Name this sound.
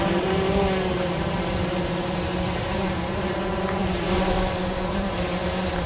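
drone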